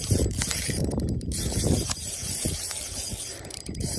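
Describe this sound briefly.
Spinning reel being cranked steadily as a hooked fish is reeled in, the reel's gears whirring with scattered clicks.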